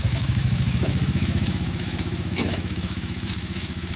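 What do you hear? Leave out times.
Grated coconut with curry leaves and shallot sizzling in hot coconut oil in a pan, being roasted for a curry masala.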